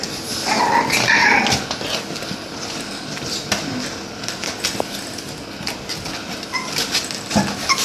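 Young puppies squealing and whimpering while they play-fight: a cluster of high yips about half a second in and more near the end, the last ones falling in pitch. Light taps and scrapes of paws sound between the calls.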